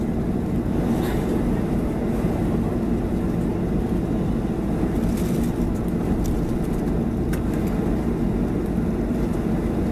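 Steady low cabin rumble of a Boeing 737-400 taxiing after landing, its CFM56-3 engines at low power, with a few faint clicks over it.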